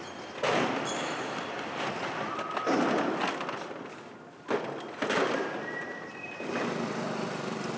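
Several heavy knocks and clatters of plastic crates of bottles being set down and stacked. After that a small moped engine runs steadily as the moped rides up.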